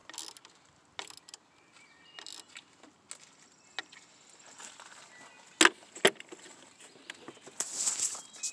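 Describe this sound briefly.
Ratchet wrench clicking in short runs on a car battery's positive terminal bolt, with scattered metal clicks and clinks of the tool and terminal.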